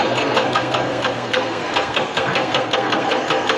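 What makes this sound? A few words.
bulldozer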